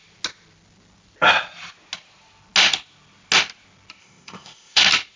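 Burmese cat sucking and licking at another cat's ear: a run of short sucking, smacking sounds, about five louder ones with faint ticks between.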